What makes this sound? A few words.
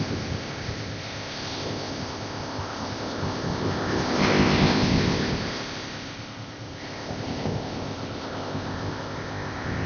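ocean waves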